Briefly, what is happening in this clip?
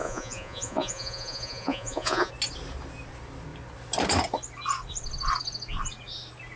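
Scattered clicks and knocks of a plastic water-filter housing and a brass fitting being handled and threaded together.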